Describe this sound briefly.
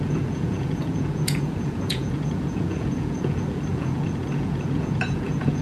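Eating with chopsticks from a porcelain rice bowl.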